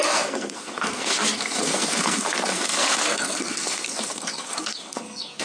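Building-site clatter: scattered clinks, taps and scrapes of tools on brick and masonry, with a few short falling chirps in the second half.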